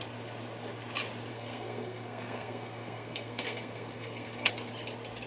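Light, irregular clicks and taps of clear plastic parts being handled, a plastic tube and a flat plastic disc knocking together as the disc is fitted onto the tube. The sharpest click comes a little before the end, over a faint steady low hum.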